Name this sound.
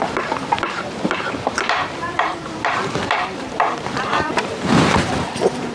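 knocking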